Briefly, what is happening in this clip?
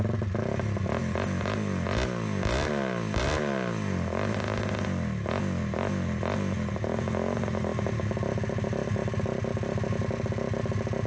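Honda GL100 single-cylinder engine, built up to about 200 cc with a Suzuki Satria cylinder head, running on a stand through a slip-on muffler. It idles steadily.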